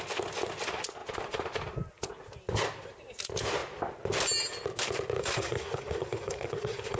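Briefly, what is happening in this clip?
A string of handgun shots fired at an uneven pace at steel plates on a Texas star target.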